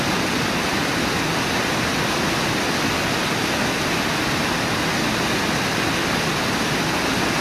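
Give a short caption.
Steady, unbroken rush of a small waterfall pouring into a fast river.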